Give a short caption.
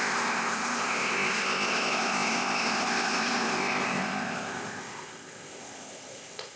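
Dirt Devil Featherlite 12-amp upright vacuum cleaner switched on.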